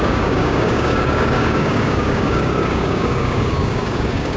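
Motorcycle running at low speed through city traffic: steady engine and road noise, with a faint high whine sliding slowly down in pitch.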